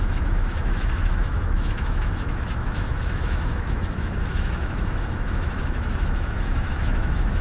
Estonia oil shale mine
The sounds of the surroundings and the wall of the biggest oil shale mine in Estonia
2 July 2010, 14:50